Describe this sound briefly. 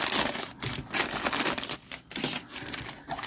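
Foil-and-plastic Pokémon booster pack wrappers crinkling as a bundle of taped-together packs is handled and pulled apart, in irregular crackly bursts with short pauses.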